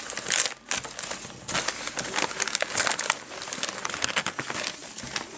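Newspaper and gift-wrap paper crinkling and rustling in irregular crackles as a small child's hands paw through a wrapped present.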